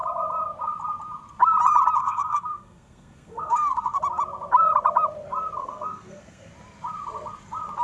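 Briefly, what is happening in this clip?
Zebra doves (perkutut) cooing.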